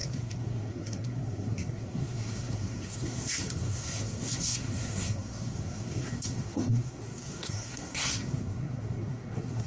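Knife blade shaving wood at a notch in a stick: several short scraping strokes, irregularly spaced, with a low knock about seven seconds in, over a steady low background hum.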